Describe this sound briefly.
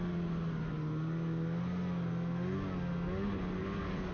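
Snowmobile engine running under way.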